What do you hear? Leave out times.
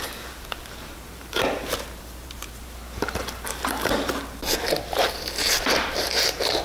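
Old crepe rubber sole residue on a Clarks Wallabee being torn off with needle-nose pliers and scraped off the leather with a knife: irregular sharp snaps and short tearing and scraping noises. The rubber has half-melted and is glued to the sole, so it comes away in small bits.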